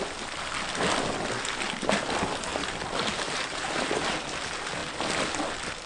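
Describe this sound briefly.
Rubber-gloved hands mixing a large heap of kimchi filling of red pepper seasoning, shredded radish and green onion: a continuous wet squishing and rustling with small irregular crackles.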